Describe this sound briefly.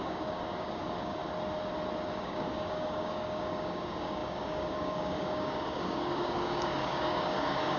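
Caterpillar 308E2 mini excavator running while it digs.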